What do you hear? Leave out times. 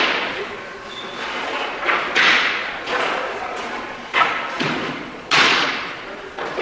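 Pneumatic hardwood flooring nailer firing as floorboards are nailed down.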